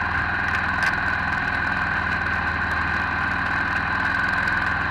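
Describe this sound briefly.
Yamaha XT225's single-cylinder four-stroke engine idling steadily.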